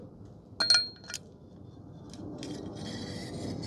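Small metal parts of a motorcycle fork clinking together, a few sharp ringing knocks about a second in, then a steady scraping rub as the parts are handled and worked together during reassembly.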